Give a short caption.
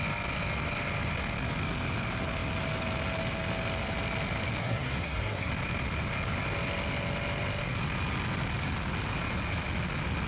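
Estonia 21M single-seater racing car's engine heard from the open cockpit, running hard through slowing for corners and accelerating again, with a steady rush of wind and road noise.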